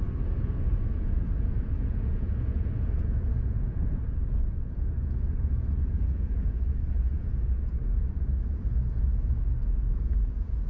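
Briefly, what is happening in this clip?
Car driving at low speed, heard from inside the cabin: a steady low rumble of road and engine noise.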